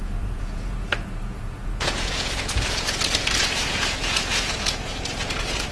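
Paper crinkling and rustling in the hands as a small picture frame is unwrapped from it. The dense crackle starts about two seconds in and stops shortly before the end, over a low steady hum.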